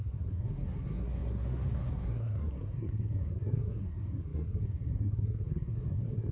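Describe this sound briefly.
A utility vehicle's engine runs under load while the vehicle is driven through mud, its pitch rising and falling with the throttle.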